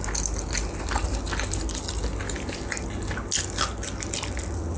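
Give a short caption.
Close-miked chewing and biting of roasted duck, with scattered sharp clicks and crunches and a few dull low thumps, as the meat is pulled apart by gloved hands.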